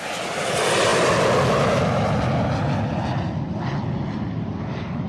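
Jet aircraft passing: a loud rushing engine noise that swells about a second in and then slowly fades.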